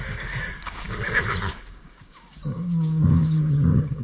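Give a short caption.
A horse neighing.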